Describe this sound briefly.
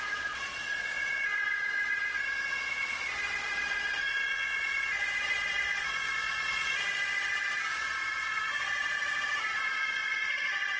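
Several fire engines' two-tone sirens sounding together, each alternating between a high and a low note, overlapping out of step, with a steady tone held under them.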